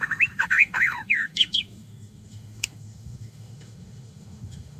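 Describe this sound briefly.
Female white-rumped shama singing in several bursts of rapid chattering and whistled notes, with short pauses between the phrases and sharp clicks among them.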